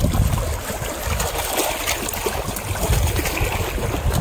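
Wind buffeting the microphone in uneven gusts, with river water lapping and trickling against the rocks of the shore. The strongest gust comes right at the start.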